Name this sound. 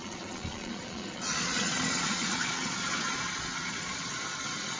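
toilet tank filling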